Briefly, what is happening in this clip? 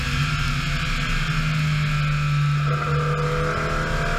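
BMW E30 M3's four-cylinder engine running hard at high revs as the rally car drives at speed, with wind and tyre noise on a wet track.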